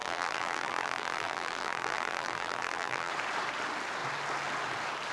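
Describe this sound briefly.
A concert audience applauding: the clapping starts suddenly and keeps going steadily.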